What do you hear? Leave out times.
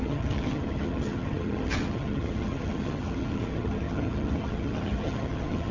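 Mercedes-Benz Citaro Facelift city bus idling while stopped: a steady low engine rumble with a constant hum, heard from right behind the bus.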